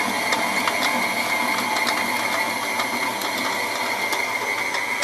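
KitchenAid 5KPM5 bowl-lift stand mixer running steadily, its flat beater turning through cake batter, with a steady motor and gear whine. It is working again on its newly fitted replacement gear.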